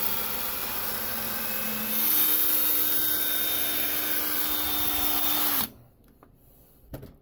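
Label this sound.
drill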